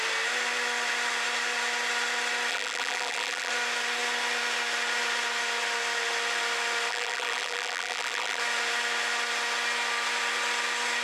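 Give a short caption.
Countertop blender running on a blackberry purée with banana.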